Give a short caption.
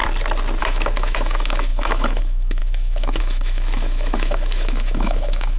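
Blocks of dyed gym chalk crushed and crumbled by hand in a plastic bucket.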